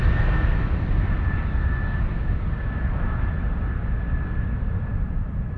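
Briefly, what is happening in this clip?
Airliner cabin noise in flight.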